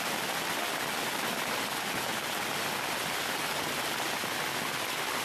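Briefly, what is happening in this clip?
Heavy summer monsoon rain pouring steadily onto leafy vines.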